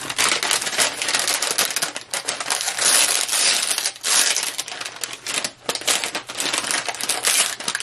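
Brown paper bag of Chipotle tortilla chips being unfolded and opened by hand close to the microphone: continuous crisp crinkling and rustling of stiff paper, with many small sharp crackles.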